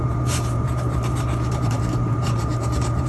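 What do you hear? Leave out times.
Pen-style stick eraser rubbing and scratching across sketchbook paper in many short, quick strokes, lifting pencil marks.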